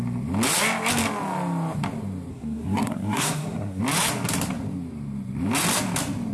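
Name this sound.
car exhaust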